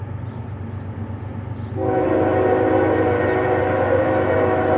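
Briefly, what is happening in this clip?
Approaching Norfolk Southern GE ES44AC diesel locomotive.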